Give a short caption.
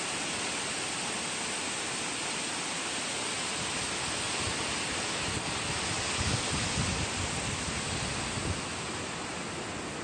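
Heavy tropical rain: a steady, dense hiss of a downpour beating on corrugated metal roofs and the wet yard.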